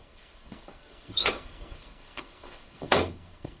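Wooden bathroom door of a travel trailer being opened: a short click with a brief squeak about one and a half seconds in, then a knock about three seconds in.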